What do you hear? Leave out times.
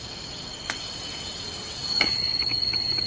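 Insects droning steadily at a high pitch.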